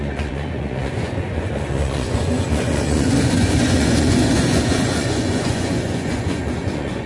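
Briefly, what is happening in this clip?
Passenger coaches of an Indian Railways express train rolling past on the track: a steady wheel-on-rail rumble with the clickety-clack of wheels over rail joints.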